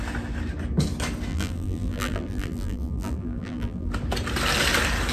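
Soft handling sounds of plant tags being pushed into potting soil in clear plastic cups, with light clicks of the cups and tags, and a louder scratchy rustle near the end.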